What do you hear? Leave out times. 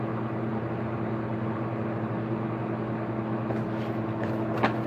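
Steady low room hum.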